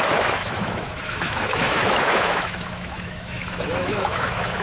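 Wind gusting on the microphone in two swells, near the start and about two seconds in, over a faint, broken, high-pitched chirring.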